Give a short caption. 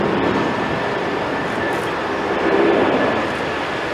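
Cathay Dragon Airbus A330-300's twin Rolls-Royce Trent 700 turbofans at climb power as the jet passes close overhead after takeoff.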